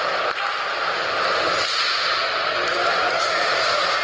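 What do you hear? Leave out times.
Ice hockey arena ambience during play: a steady, noisy hiss of rink and crowd sound.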